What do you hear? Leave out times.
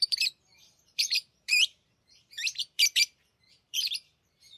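Pet lovebirds chirping.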